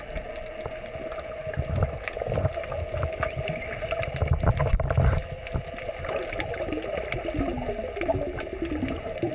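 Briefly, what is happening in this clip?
Underwater sound heard through a GoPro housing: muffled water sloshing and uneven low knocks from the swimmer's movements, over a steady hum.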